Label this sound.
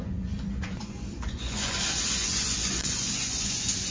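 shower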